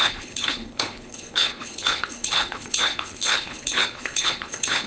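Hand pepper mill grinding black pepper, twisted back and forth in a steady rhythm of crunching, scraping strokes, about three a second.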